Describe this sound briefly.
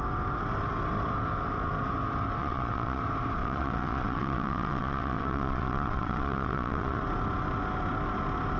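Sprint car engines running on a dirt oval, their pitch rising and falling as the cars circle.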